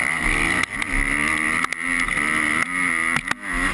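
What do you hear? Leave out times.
250-class motocross bike engine at race pace, heard from the rider's own onboard GoPro: the engine revs up and eases off over and over through shifts, corners and jumps.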